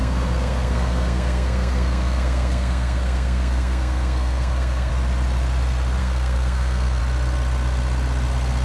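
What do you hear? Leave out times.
Heavy diesel engine of a semi truck pulling a cement spreader tanker, running steadily at low revs with a deep even hum.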